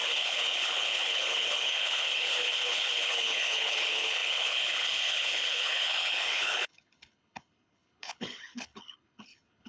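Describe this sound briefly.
Makita angle grinder grinding into the top of a steel pipe.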